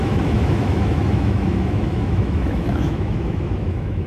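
Steady rush of a car's ventilation fan blowing hard, over a low rumble. It dies down near the end as it is turned down.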